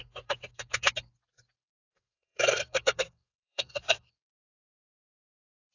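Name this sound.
screwdriver on tape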